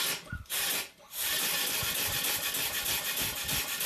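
Full-size marine steam engine run on compressed air. A burst of air hiss comes as the valve is opened and falters twice. From about one and a half seconds in, the engine runs with a steady hiss and rapid, even exhaust beats as it blows condensed water out of the cylinder drains and exhaust.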